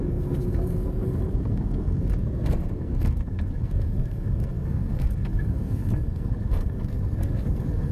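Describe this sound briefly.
Aston Martin DBS V12 heard from inside the cabin while driving: a steady low engine and road rumble, with several sharp clicks and knocks.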